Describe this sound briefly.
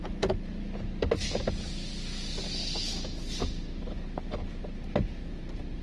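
Scattered clicks and knocks of a hand tool and hard plastic trim as the steering column cover is worked on and its lower screw undone, over a steady low hum.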